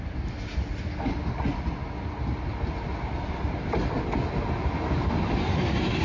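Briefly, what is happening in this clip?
Blue SNCF TER regional train pulling in alongside the platform. Its wheels clack over rail joints and the running rumble grows louder as it draws close.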